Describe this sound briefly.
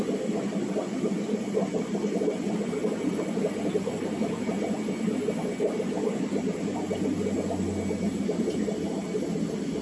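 Steady low rumble and whir of aquarium aeration, air bubbling through sponge filters in fish tanks, with a faint steady high whine above it.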